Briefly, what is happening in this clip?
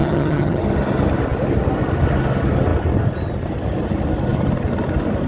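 Helicopter flying past.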